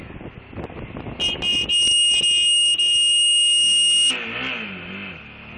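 Vehicle horn held for about three seconds, with a tiny break midway, as a warning to a car pulling out in front of the motorcycle. Around it, wind rush on the helmet microphone and the motorcycle's engine, whose note wavers and drops after the horn stops.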